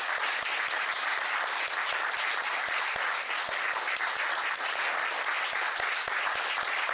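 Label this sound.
applause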